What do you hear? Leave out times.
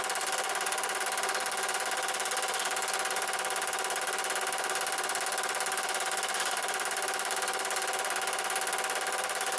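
Cine film projector running: a steady mechanical whirr and rapid clatter from its motor and film mechanism, unchanging throughout.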